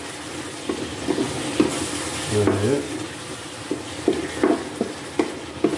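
Chicken stir-frying in an electric wok, sizzling steadily, with a wooden spatula scraping and tapping against the pan about twice a second as it is stirred.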